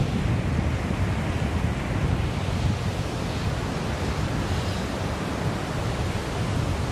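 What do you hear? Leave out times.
Strong wind buffeting the microphone: a steady, loud rushing noise with a heavy low rumble.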